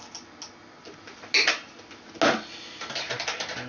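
Typing on a computer keyboard: scattered key clicks, two louder knocks in the middle, then a quick run of keystrokes near the end.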